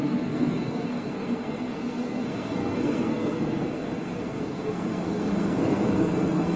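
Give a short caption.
Thurbo Stadler GTW electric multiple unit rolling along the platform and past.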